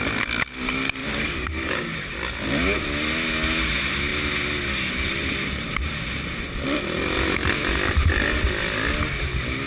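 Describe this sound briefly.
Motocross bike engine revving up and down again and again as the rider races through the gears, heard close from a helmet camera, with frequent knocks from the track.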